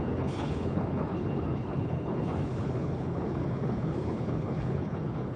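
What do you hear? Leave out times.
Kintetsu 16000 series limited express train crossing a steel truss bridge.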